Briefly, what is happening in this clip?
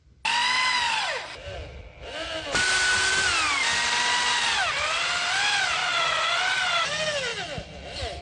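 Corded electric drill running in bursts, its motor whine speeding up and slowing down as the trigger is squeezed and eased.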